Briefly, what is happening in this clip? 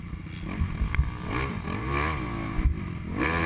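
Dirt bike engine revving up and down over and over as the rider accelerates and shifts around a motocross track, heard close from a helmet-mounted camera, with a few sharp knocks.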